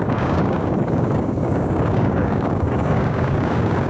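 Wind rushing over the microphone of a moving motorbike, a steady loud rush with the bike's running noise beneath it.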